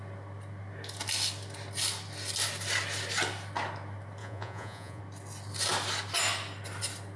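Large kitchen knife cutting through a leafy vegetable and knocking on a chopping board: a few irregular sharp knocks, the loudest about six seconds in, over a low steady hum.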